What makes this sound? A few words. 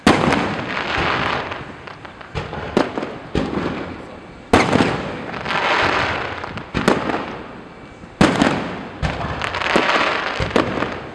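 fireworks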